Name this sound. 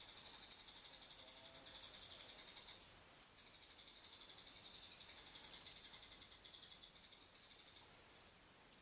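lovebird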